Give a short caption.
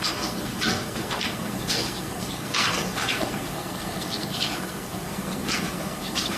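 Brush pen strokes on paper.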